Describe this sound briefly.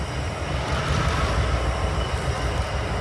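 CP Rail diesel locomotive running as it moves slowly past with its passenger cars.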